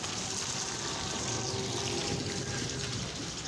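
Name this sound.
rain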